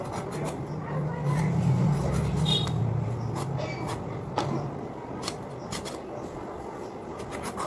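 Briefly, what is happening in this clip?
Pointed gourd (potol) being sliced by hand on a boti, a fixed upright curved blade: a string of irregular crisp cuts, some coming in quick runs.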